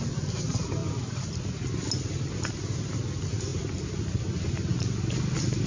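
A steady low engine hum, like a motor vehicle running, with faint scattered high ticks above it.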